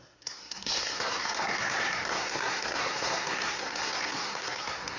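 Audience applauding at the close of the piece. The clapping starts about half a second in, swells to full within a second, and begins to thin out near the end.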